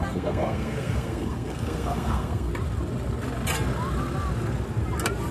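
Busy street-market din: overlapping crowd chatter over a steady low rumble. In the second half come a few sharp clicks of metal spatulas against the iron griddle.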